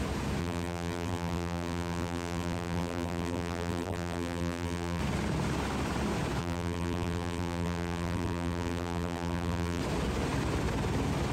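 Floodwater of a river in spate rushing steadily, with a low helicopter drone underneath and one sharp click about four seconds in.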